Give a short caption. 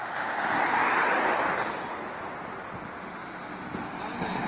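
Road traffic passing on a multi-lane road: a steady rush of tyres and engines.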